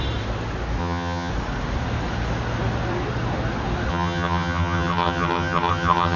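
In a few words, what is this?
siren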